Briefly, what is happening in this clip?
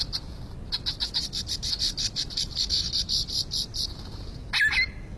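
Australian lyrebird calling: runs of rapid, sharp clicking notes over a steady high buzz.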